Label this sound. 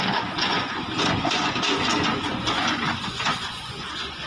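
backhoe loader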